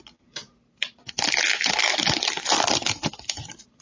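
Plastic wrapper of a Bowman baseball card pack crinkling and rustling as the pack is opened and the cards are slid out, a few faint clicks at first and then a dense run of crinkling from about one and a half seconds in until just past three seconds.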